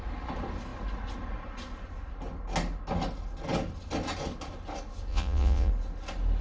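Hand snips (tin snips) biting into the old sheet steel of a Mk2 Ford Escort's front wing: a run of irregular metallic crunches and clicks as the blades close. A low rumble builds near the end.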